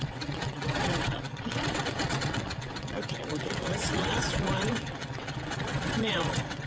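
Quilting machine stitching steadily as it is guided along an acrylic ruler: a fast, even needle patter over a steady low motor hum.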